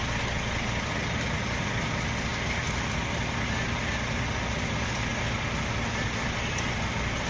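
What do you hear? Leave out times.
Self-propelled sugar beet cleaner-loader at work, its engine and conveyor boom running in a steady, unbroken drone as it loads beet into a truck.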